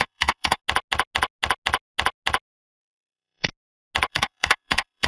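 Computer keyboard keystrokes, typing at a steady pace of about four keys half a second in two runs, with a short pause in the middle broken by one single sharper click.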